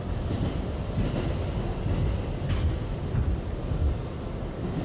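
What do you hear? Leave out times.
R211A subway car running between stations, heard from inside the car.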